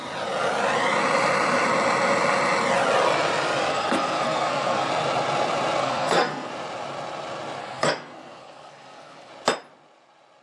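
A steady hiss, from the propane torch heating the part, then a ball-peen hammer striking a washer on the cast-iron pole piece of a speaker field coil: one light tap, then three sharp, ringing metallic blows about 1.7 seconds apart, trying to drive the pole out. Two faint clicks follow near the end.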